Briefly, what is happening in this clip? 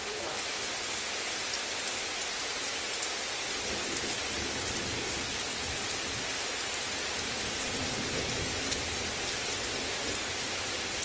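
Heavy rain falling steadily, with thunder rumbling several times.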